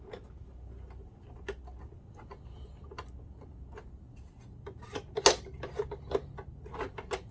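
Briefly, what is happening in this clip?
Plastic housing parts of a Dell 1650 DLP projector being handled: a run of small clicks and knocks.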